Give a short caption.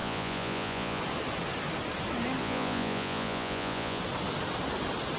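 Water of a mountain stream cascading over a series of rock steps.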